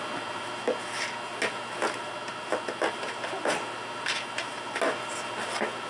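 Empty plastic container knocked against a wooden floor and clawed by a cat at play: irregular clicks and knocks, about a dozen, the loudest a little past four and a half seconds in.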